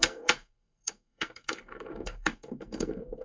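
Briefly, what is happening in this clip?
Small magnetic metal balls clicking and snapping against each other, with short rattles as they are pushed into flat grids on a table.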